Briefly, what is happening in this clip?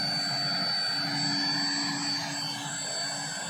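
A military light helicopter's turbine engine running on the ground: a steady high whine over a constant rushing drone.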